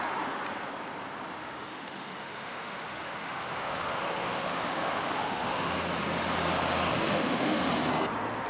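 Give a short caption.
A procession of large farm tractors, John Deeres among them, with cars, driving past one after another; engine and tyre noise swells and fades with each pass.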